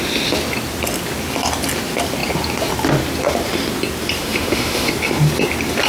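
A person chewing a mouthful of pepperoni pizza close to the microphone: soft, wet mouth clicks and smacks, scattered and irregular, with a sharper click about three seconds in.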